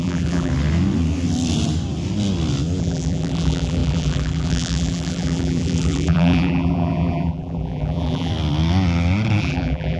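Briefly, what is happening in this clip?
Motocross bike engines revving hard and dropping back over and over as riders accelerate, shift and brake around the dirt track. Their pitch climbs and falls repeatedly, and at times two engines are heard at once.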